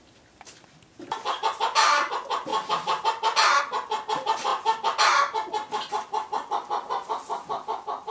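A sow and her newborn piglets making a fast, rhythmic run of grunts, several a second, starting about a second in. Louder squeal-like cries break through about one and a half, three and a half and five seconds in.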